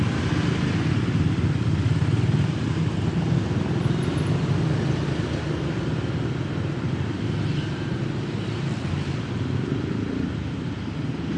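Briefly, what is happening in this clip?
Dense motorbike and scooter traffic, heard from a motorcycle riding slowly through it: many small engines running together in a steady low rumble.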